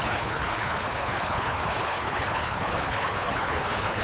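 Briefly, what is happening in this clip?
Steady outdoor background noise with a low rumble, and faint short bird chirps scattered through it.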